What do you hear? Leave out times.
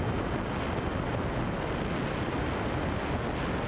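Steady loud rush of airflow and wind buffeting on a camera mounted under the wing of a ParkZone Habu electric ducted-fan RC jet in flight, with the ducted fan running underneath.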